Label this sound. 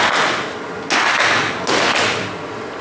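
pistol shot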